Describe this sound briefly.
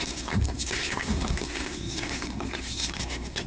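Hands crushing and squeezing crumbly chunks of reformed gym chalk in loose chalk powder: dense, irregular crunching and crackling.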